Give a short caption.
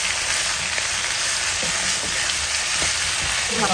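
Cauliflower and potato pieces sizzling steadily in hot oil in a kadai while a wooden spatula stirs and turns them through the pan.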